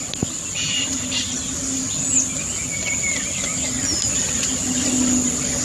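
Wetland field ambience: a steady high insect buzz under a low steady hum, with a few short bird chirps scattered through. Two sharp clicks sound about half a second in.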